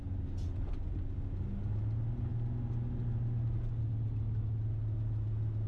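Western Star dump truck's diesel engine running, heard from inside the cab as a steady low drone that grows louder about one and a half seconds in, with a few light clicks.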